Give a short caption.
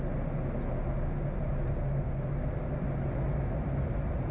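Steady cabin noise of a Boeing 737-800 in cruise-descent, heard inside the cabin at a window seat beside the engine. The CFM56-7B turbofan gives a constant low hum under a steady rush of air, with no change in pitch or level.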